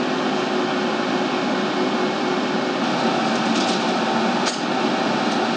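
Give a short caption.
A 35mm film projector and projection-booth machinery whirring steadily, with a few sharp clicks and knocks as film is threaded through the projector's gate and rollers.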